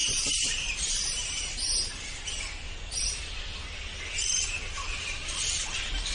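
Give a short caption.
Bats squeaking: a stream of quick, high-pitched chirps and twitters that comes and goes in bursts.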